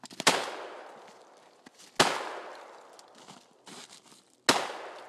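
Three blasts from a Browning 12-gauge shotgun, about two and a half seconds apart, each followed by a long echo that fades away.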